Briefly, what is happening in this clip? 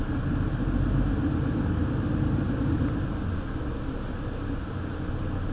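Mercedes-Benz Citaro city bus engine running steadily.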